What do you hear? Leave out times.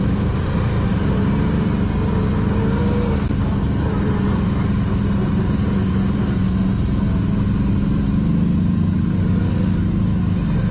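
ATV engine running loud and close while riding, its pitch rising and falling a little with the throttle.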